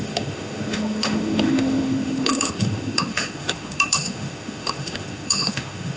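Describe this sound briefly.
Metal spoon faintly clinking and scraping against a ceramic cup while folding whipped coffee paste into milk.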